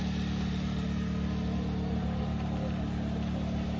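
An engine running steadily at idle, a low, even hum that does not change.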